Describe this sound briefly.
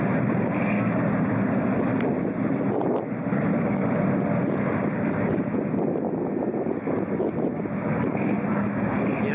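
Engine of a full-size convertible 'donk' on 30-inch wheels running steadily at low speed as it rolls slowly by, with voices in the background.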